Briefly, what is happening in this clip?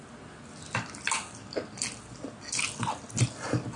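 Close-up eating sounds of a person chewing a mouthful of rice and curry.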